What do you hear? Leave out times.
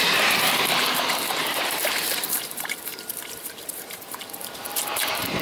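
Ice skimmer scooping slush and ice chips out of a freshly cut hole in pond ice, water trickling and pouring off the scoop.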